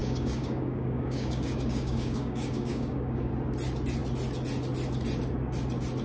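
Small pump spray bottle misting repeatedly, in quick runs of short hisses, onto hair.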